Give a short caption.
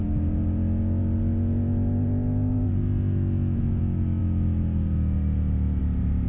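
Ducati Streetfighter V4S V4 engine running through an Arrow exhaust while riding, the revs rising and falling several times as the bike accelerates, shifts from third to fourth gear and backs off.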